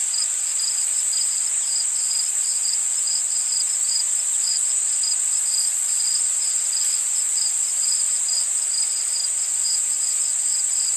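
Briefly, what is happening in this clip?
Steady cricket-like insect chirring.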